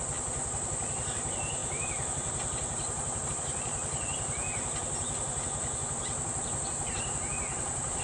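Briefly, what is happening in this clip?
Steady high-pitched insect drone with many short bird chirps scattered throughout, over the low steady hum of an idling vehicle engine.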